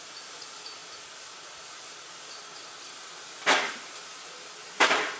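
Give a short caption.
Vale of Rheidol 2-6-2 narrow-gauge steam tank locomotive giving slow, widely spaced exhaust beats as the double-headed train creeps away.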